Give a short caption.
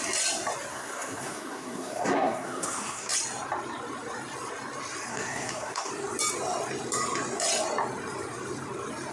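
A perforated steel spoon stirs wet grated carrots and sugar in a kadhai, giving irregular scrapes and clinks against the pan over a faint steady sizzle. The mixture is cooking down to dry off the liquid the sugar has drawn out.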